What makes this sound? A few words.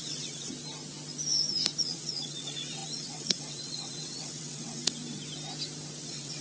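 birds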